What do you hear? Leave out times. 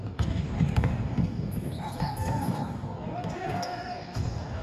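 A basketball being dribbled, bouncing repeatedly on a hardwood gym floor, with voices calling out across the gym.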